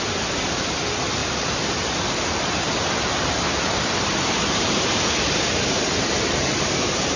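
Waterfall rushing: a steady, even noise that holds the same level throughout.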